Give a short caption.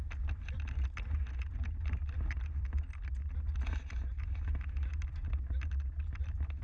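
Horse-drawn marathon carriage rattling and jolting across grass at speed, heard from a camera on its metal rear step: a heavy steady low rumble of wind and vibration on the microphone, with many irregular clicks and knocks from the carriage.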